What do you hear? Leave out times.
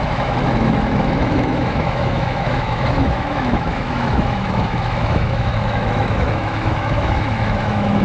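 Golf cart driving over a grassy field track: a steady low motor hum under the rough rumble of the ride.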